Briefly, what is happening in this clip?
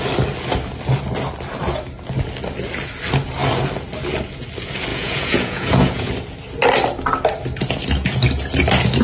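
Tap water running into a sink while soap-soaked sponges are squeezed under it, the lather squishing and the water splashing in uneven surges.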